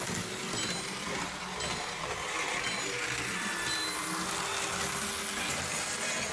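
Märklin model railcar running along the layout's track: a steady whirr with scattered light metallic clicks of its wheels on the rails.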